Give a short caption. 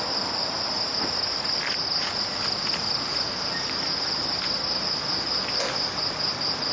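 A chorus of crickets trilling steadily, with two high trills at different pitches sounding together. A few faint clicks are scattered through it.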